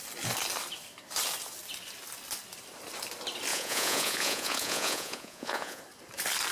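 Footsteps through dry leaves and undergrowth, with leaves and branches rustling as they brush past, and a few sharp cracks of snapping twigs.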